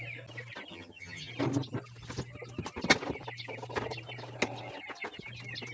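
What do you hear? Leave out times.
Chickens clucking and chirping in short, scattered calls. A low steady hum cuts in and out, with a few sharp clicks.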